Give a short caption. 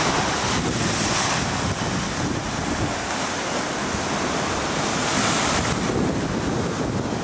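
Rough Pacific surf churning against rock ledges: a steady rush of whitewater that swells and eases with the waves, as water pours back off the rocks.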